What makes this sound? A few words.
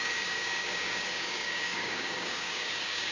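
vacuum cleaner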